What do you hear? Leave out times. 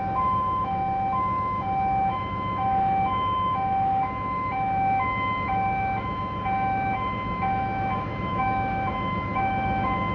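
Steady, dense engine-room machinery noise.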